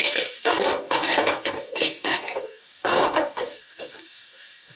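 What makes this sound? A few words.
spatula in wok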